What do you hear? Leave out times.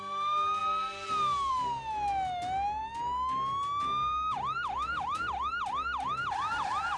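Emergency-vehicle siren switching between a slow wail and a fast yelp.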